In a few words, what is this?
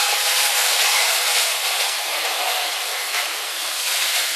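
shower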